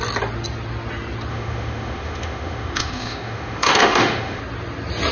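Metal clinks and rattles of hand tools being handled: a few short clicks near the start, a couple more about two and a half seconds in, and the loudest clatter about three and a half seconds in.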